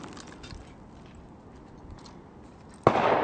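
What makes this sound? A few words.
pistol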